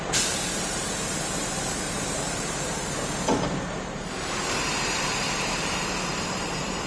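Stationary Tobu limited express train at a platform: a sudden hiss of released compressed air lasting about three seconds, ending in a single sharp knock, then a steady hum of the train's equipment.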